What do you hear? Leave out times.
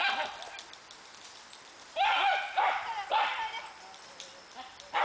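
A dog barking.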